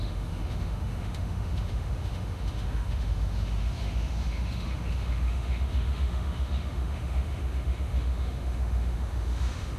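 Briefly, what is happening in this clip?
CSX diesel-electric freight locomotive approaching slowly.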